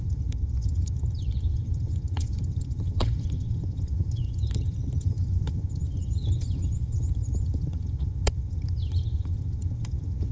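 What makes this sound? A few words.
wood fire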